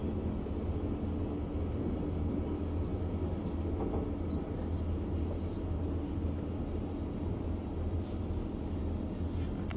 Moritzplatz Untergrund
Der Zugverkehr auf der Linie 8 ist zur Zeit unregelmäßig. Das Leben ist unregelmäßig.